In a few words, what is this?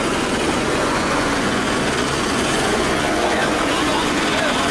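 engine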